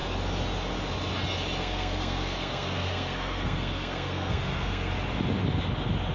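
Steady mechanical noise over a low, even hum, from machinery running nonstop; faint voices come in near the end.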